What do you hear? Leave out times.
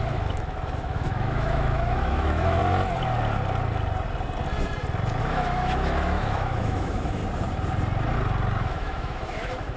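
Freshly serviced Yamaha R15's single-cylinder engine running as the bike is ridden slowly, its pitch rising and falling with the throttle.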